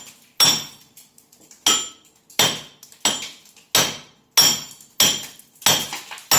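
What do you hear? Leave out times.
Hammer striking a steel chisel held against a concrete wall, chipping out a hole.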